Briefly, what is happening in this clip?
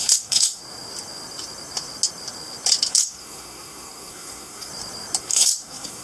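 Out-the-front automatic spring knife with a double-edged blade, its thumb slider firing the blade out and pulling it back, giving a series of sharp metallic clicks in several quick clusters.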